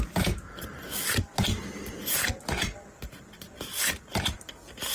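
Pokémon trading cards being flipped through in the hand: soft sliding rustles of card stock with light, irregular clicks of card edges.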